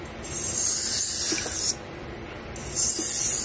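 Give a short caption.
BABA Japanese straight razor being honed on a wet green whetstone.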